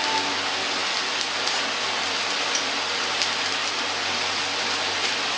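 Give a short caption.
Water heating in a carbon-steel wok, with a steady crackling hiss of small bubbles.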